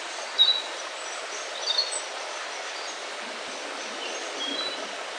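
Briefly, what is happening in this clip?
A small woodland stream running over rocks, a steady rush of water with its low end filtered out, and forest birds chirping and calling in short scattered phrases throughout, a few calls standing out louder.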